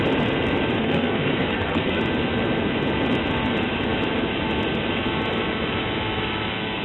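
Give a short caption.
Motor and propeller of a Depron foam RC UAV, heard from a camera on board the plane in flight: a loud, steady whine with a rush of air.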